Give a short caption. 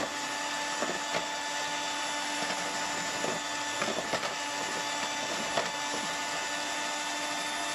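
Electric hand mixer running, its twin beaters whisking double cream and icing sugar in a plastic bowl: a steady motor whine with scattered clicks.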